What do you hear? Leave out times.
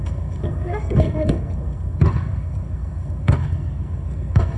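Basketball bouncing on an asphalt street: five sharp bounces at uneven intervals.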